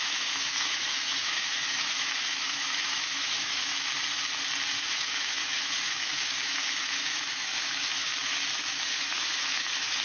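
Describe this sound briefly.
Cauliflower, potato and tomato pieces sizzling in hot oil in a non-stick frying pan, with a steady frying hiss, stirred with a wooden spatula.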